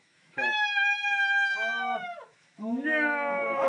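A cordless electric hair clipper running with a steady high whine, which drops in pitch and cuts out a little before halfway, then starts again at a lower pitch. The owner says the clipper's charge is already starting to give out.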